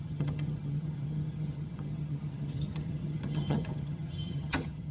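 Kittens pawing and scratching at a wooden door, making scattered light knocks and scrapes and one sharp knock near the end, over a steady low hum.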